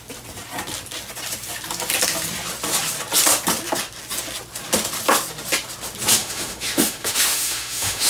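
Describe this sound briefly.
Packaging being handled.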